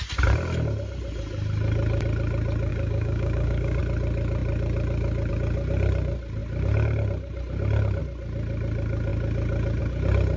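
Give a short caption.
Abarth 500 EsseEsse's 1.4-litre turbocharged four-cylinder, heard at the tailpipe through a Supersprint stainless tailpipe and intermediate pipe with no silencer after the catalytic converter.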